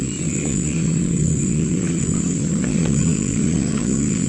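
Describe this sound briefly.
A small boat engine running steadily at an even, low pitch, with a faint high insect trill pulsing on and off above it.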